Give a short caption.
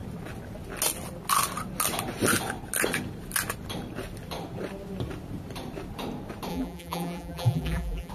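Close-up eating of pani puri.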